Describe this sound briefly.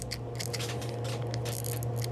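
Light, irregular clicks and scrapes of hands handling seashells and a hot glue gun on a tabletop, over a steady low hum.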